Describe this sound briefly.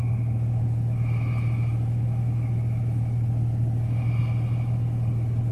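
A steady low hum.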